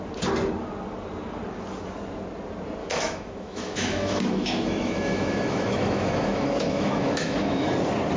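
Schindler hydraulic elevator car: a few sharp knocks and clicks as the car's button is pressed. About three and a half seconds in, a steady running noise sets in and slowly grows louder as the elevator starts moving, with more clunks along the way.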